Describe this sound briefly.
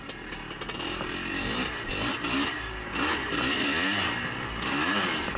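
1982 Husqvarna WR 430's two-stroke single-cylinder engine being ridden off-road, revving up and down with the throttle.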